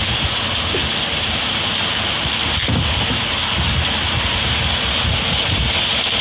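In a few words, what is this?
outdoor ambience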